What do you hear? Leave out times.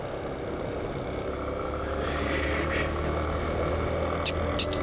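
Motorcycle engine running as the bike rides along a street, with steady wind and road noise; the engine pitch rises and falls with speed.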